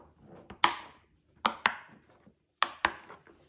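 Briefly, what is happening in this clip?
Silicone pop-it fidget toy bubbles pressed by hand one after another, each giving a short sharp pop.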